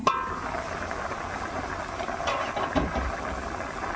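A single metallic clink with a short ring about a quarter second in, then the steady rattling bubble of a pot of pork and water simmering over medium heat.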